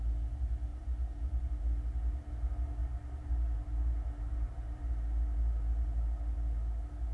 Utena, Lithuania, abandoned hangar ventilation
some abandones hangar. contact mics on metallic ventilation window